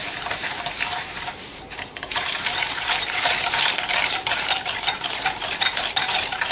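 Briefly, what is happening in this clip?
Metal balloon whisk beating thick cream cheese and sugar in a glass mixing bowl, its wires clicking and scraping rapidly against the glass.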